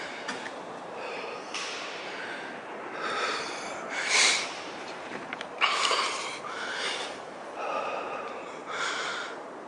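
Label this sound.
breathing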